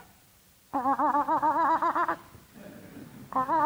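A single person's voice imitating a hen clucking: a run of quick, wavering clucks lasting about a second and a half, then a shorter run near the end.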